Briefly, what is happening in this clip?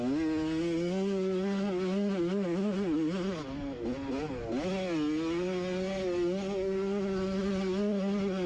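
1985 Honda CR125's single-cylinder two-stroke engine at racing pace, held at high revs for long stretches.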